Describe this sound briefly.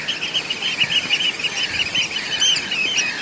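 Tideland ambience: a dense chorus of many birds calling in quick, overlapping bursts.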